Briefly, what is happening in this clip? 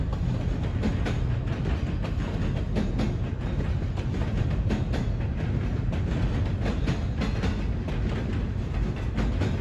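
CSX double-stack container train of well cars rolling past at steady speed: a steady, loud rumble of steel wheels on rail, with frequent clicks as the wheels run over the track.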